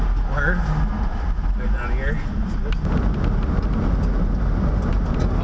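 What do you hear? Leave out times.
Steady road noise inside the cabin of the Dominator 4 armored storm-chasing vehicle as it drives along a highway: a low engine hum under tyre and wind noise.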